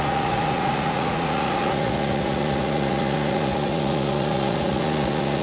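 1964 Porsche 356C air-cooled flat-four engine running steadily at a raised speed of about 3,000 RPM, held there to check the ignition timing at full advance. Its note shifts slightly about one and a half seconds in.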